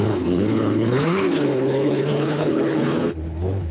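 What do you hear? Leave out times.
Motorcycle engines, among them a 2008 Suzuki Hayabusa's inline-four, riding off-road. The engine pitch repeatedly rises and falls as the riders rev and ease off over rough ground.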